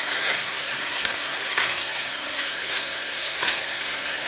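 Stir-fry of sliced peppers frying in a pan, a faint steady sizzle, with a few soft taps and clicks.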